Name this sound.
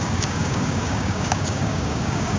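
background noise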